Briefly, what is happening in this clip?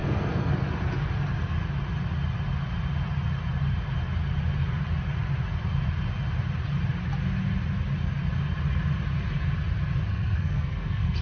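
A steady low rumble, like a machine or engine running.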